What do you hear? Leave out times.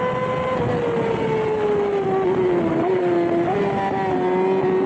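Yamaha R6 600cc inline-four racing engine at high revs, its note climbing under acceleration and falling away under braking, with several sudden jumps in pitch at gear changes.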